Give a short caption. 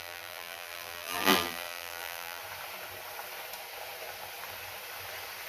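Mixed-flour puris deep-frying in hot oil in a kadai: a steady sizzle.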